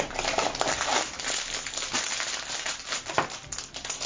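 Foil blind bag crinkling as it is pulled from a cardboard box and handled, then cut open with small scissors, with a few sharp clicks near the end.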